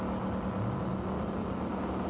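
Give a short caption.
Two drag racing cars' engines held at a steady high rev on the starting line.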